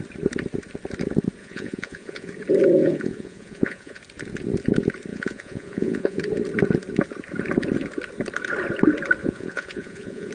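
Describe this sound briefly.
Underwater sound picked up by a camera in its housing.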